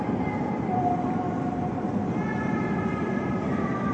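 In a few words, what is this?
train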